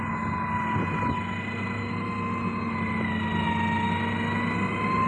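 Komatsu motor grader's diesel engine running steadily as it pushes stone, with a loud high whine over the engine that wavers slightly up and down in pitch.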